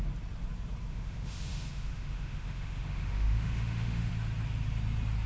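Diesel locomotive engine running with a steady low rumble over the hiss of heavy rain. A short, sharp hiss of air comes about one and a half seconds in, and a low thud about three and a half seconds in.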